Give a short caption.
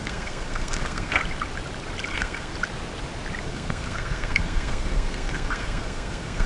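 Water sloshing and splashing against a GoPro's waterproof housing at the surface, heard muffled through the case over a low rumble.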